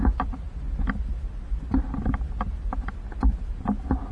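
Camera handling noise: irregular clicks and knocks as the camera shifts on the sand, over a low rumble.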